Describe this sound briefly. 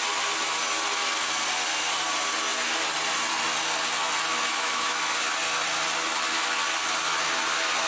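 700-size electric radio-controlled scale helicopter hovering: a steady whine of its electric motor and drive gears over the rush of the spinning rotor blades, holding an even pitch.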